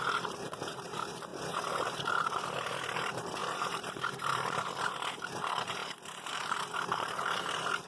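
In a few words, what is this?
scroll saw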